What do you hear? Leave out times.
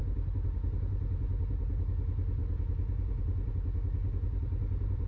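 Off-road vehicle engine running steadily under way.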